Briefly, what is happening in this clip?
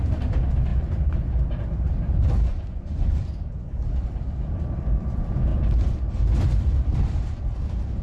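City bus in motion, heard from inside: a steady low engine and road rumble, with scattered knocks and rattles from the body.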